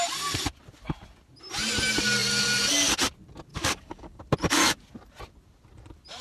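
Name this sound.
cordless drill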